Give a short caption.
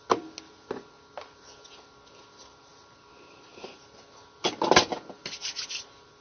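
Hands rubbing and pressing over a fabric placemat on a tabletop, pressing glued-on metal letters down. Short scrapes and light taps come at intervals.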